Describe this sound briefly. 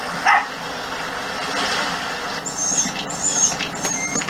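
A dog barking.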